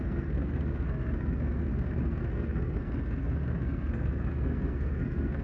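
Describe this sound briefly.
Sport motorcycle engine running steadily as the bike rolls along, heard from a camera mounted on the bike itself, with a loud, even low rumble throughout.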